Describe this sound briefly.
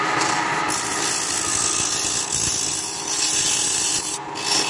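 Wood lathe turning a wooden ring blank while a hand-held turning tool cuts into it: a steady scraping hiss of wood being shaved, broken by a few brief pauses when the tool is lifted off, over the hum of the lathe motor.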